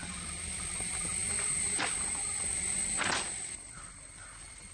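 A steady high-pitched insect drone that swells and then drops away about three-quarters of the way through. Three sharp clicks cut across it, one about two seconds in and two close together a little after three seconds.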